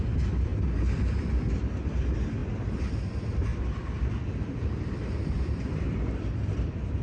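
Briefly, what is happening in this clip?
Freight train of tank cars rolling past close by: a steady rumble of steel wheels on the rail, with a click now and then as wheels cross rail joints.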